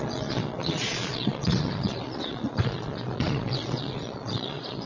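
Small birds chirping throughout, with a few scattered thuds of a ball hitting hard ground; the loudest comes a little under two seconds in.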